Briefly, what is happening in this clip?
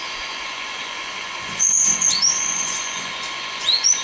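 A songbird calling.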